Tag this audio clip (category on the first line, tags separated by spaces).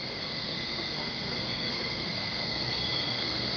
Soundscapes > Nature
birds crickets field-recording nature rain thunder wind